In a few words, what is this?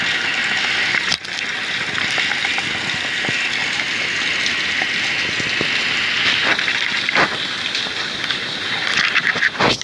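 rain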